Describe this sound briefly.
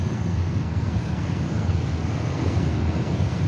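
Steady low rumble of outdoor street noise, even and unbroken, with no single clear event standing out.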